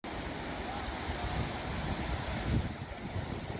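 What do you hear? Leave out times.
Sea waves breaking and washing over a rocky shore, with wind buffeting the microphone.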